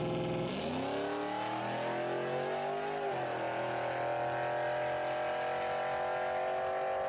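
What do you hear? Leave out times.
Turbocharged LS V8 drag car at full throttle.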